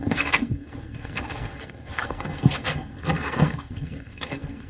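Baby rabbits shuffling and scrabbling on a plastic tub, with a run of brief scratches and taps and a few short low sounds in the middle.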